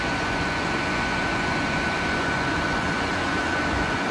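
Diesel trains running steadily at a station: a low engine drone with a constant high whine, holding level throughout.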